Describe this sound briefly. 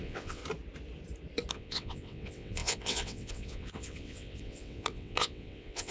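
New steel cylinder-head bolts for a Chevy 1.8 engine clinking as they are handled and dropped one by one into their holes in the head: many sharp, irregular metallic clicks.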